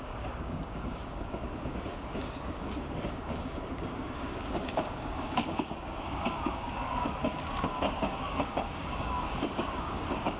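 Hankai Tramway streetcar running past with a steady low rumble and wheels clicking over the rail joints. From about five and a half seconds in there are brief, faint high squeals from the wheels on the rails.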